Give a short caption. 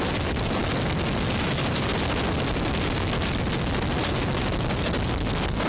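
Heavy wind buffeting on the microphone of a vehicle driving fast over open desert, mixed with the vehicle's engine and tyre noise, loud and unbroken.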